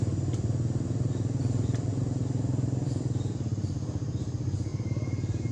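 Motorcycle engine idling steadily, a low even hum with a fast regular pulse, with faint high chirps of birds or insects above it.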